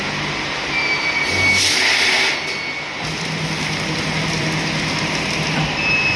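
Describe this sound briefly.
Two-head automatic weighing and packing machine running with a steady low hum.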